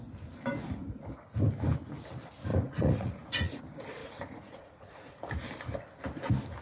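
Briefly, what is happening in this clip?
Alabai (Central Asian Shepherd) puppies eating from metal bowls.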